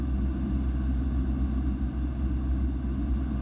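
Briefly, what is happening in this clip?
A Cessna 172's piston engine and propeller droning steadily in flight, heard from inside the cabin.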